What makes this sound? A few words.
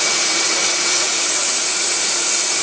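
sanding disc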